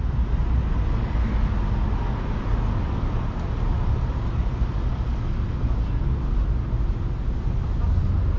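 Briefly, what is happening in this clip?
Street traffic rumbling steadily.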